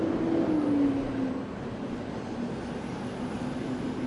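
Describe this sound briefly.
Downtown city street traffic: the engines of passing vehicles rise and fall in pitch as they accelerate and ease off, over steady road noise.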